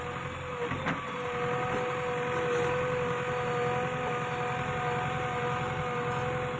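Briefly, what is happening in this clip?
JCB 3DX backhoe loader's diesel engine running hard with a steady whine while the backhoe arm digs and loads rocks, with a few knocks along the way.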